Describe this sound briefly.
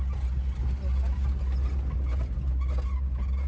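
Volkswagen Kombi van's engine pulling in first gear, heard from inside the cab as a steady low rumble.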